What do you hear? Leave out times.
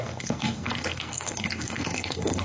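Close-miked chewing of a sauce-coated dumpling and tteokbokki rice cakes: a dense, irregular run of wet, sticky mouth clicks and squelches.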